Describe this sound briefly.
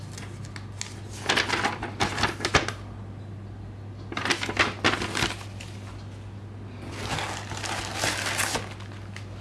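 Paper wrapping and bubble wrap crinkling and rustling in repeated bursts as a packaged Blu-ray is lifted from a cardboard box and unwrapped, over a steady low hum.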